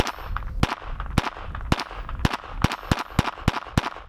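A handgun fired about ten times in a row, roughly one shot every half second at first and coming quicker toward the end.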